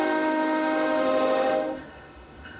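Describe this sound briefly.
Diesel locomotive horn blowing for a grade crossing.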